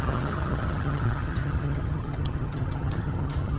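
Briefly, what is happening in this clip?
City street traffic passing close by.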